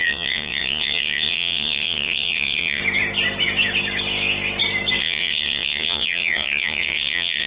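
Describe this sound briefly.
Greater green leafbird (cucak hijau) singing in rapid, chattering high phrases that come in bursts with short pauses, over a faint steady low hum.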